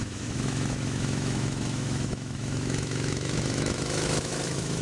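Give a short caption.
Harley-Davidson Sportster 72's 1200cc air-cooled V-twin engine running steadily under way, with wind noise over the microphone.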